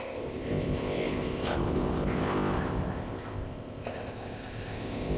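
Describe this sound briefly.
Ocean surf washing in and breaking around the shore, with wind buffeting the microphone.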